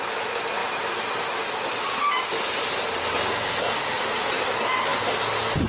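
Diesel railcar train running on the rails, a steady rolling noise with faint clickety-clack. Near the end a sudden, much louder low rumbling noise cuts in.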